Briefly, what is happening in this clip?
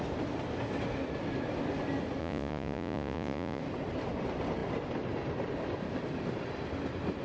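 Freight train cars, covered hoppers and tank cars, rolling past at steady speed: a continuous rumble of steel wheels on the rails.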